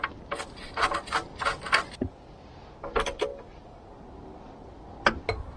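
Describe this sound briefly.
Light metallic clinks and taps from tools and engine parts being handled during an oil change. They come in three clusters of quick clicks.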